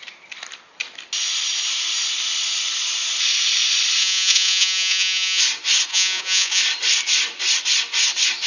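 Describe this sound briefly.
Angle grinder carving a glued-up block of cherry and maple, running steadily against the wood in two long stretches with scattered scrapes and knocks around them.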